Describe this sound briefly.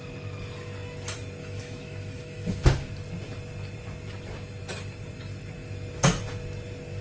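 Steady low hum with a few short knocks and clicks.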